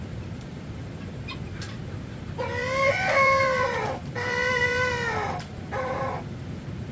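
Three drawn-out animal calls from a domestic animal, starting about two and a half seconds in; the first two are long and the last is short.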